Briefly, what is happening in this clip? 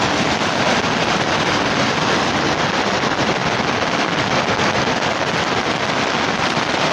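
Muddy river in flood rushing over shallow rapids: a steady, unbroken rush of water.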